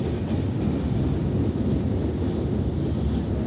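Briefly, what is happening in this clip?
R68A subway train running on the track, a steady, loud low rumble of wheels and running gear.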